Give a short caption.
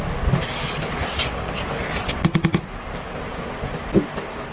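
Wire whisk beating steamed-cupcake batter in a mixing bowl, scraping against the bowl.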